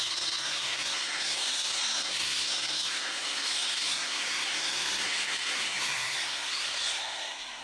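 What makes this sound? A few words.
angle grinder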